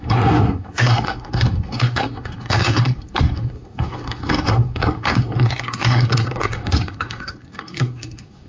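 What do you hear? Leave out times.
A die-cast toy car being handled on a plastic playset: bursts of quick clicks, taps and clatter of metal and plastic parts, separated by quiet pauses.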